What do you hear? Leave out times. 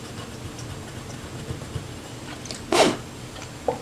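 Light knocks of a clay mug, pencil and eraser being handled and set down on a bamboo board.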